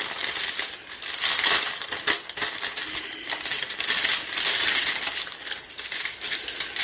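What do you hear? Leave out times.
Thin clear plastic bags crinkling and rustling as they are handled and unfolded, an irregular run of small crackles that holds on throughout.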